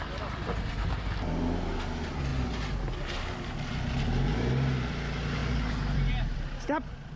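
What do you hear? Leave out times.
Off-road 4x4 engines running at low revs, with a steady low rumble, as they drive through shallow water on a muddy riverbed.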